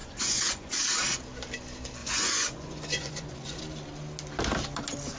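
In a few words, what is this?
spray can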